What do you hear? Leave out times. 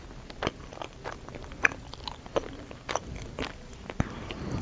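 Close-up mouth sounds of a person biting and chewing juicy fresh fruit, watermelon and grapes, with many small wet clicks and crunches.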